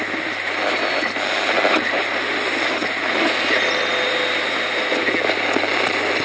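Old radio being tuned across a band: continuous static and hiss over a steady low hum, with faint whistling tones drifting in and out as the dial passes signals.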